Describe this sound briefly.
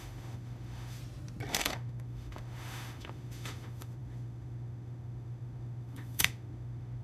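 Hands handling paper and stickers on a journal page: soft rustles and scratches with a few sharp clicks.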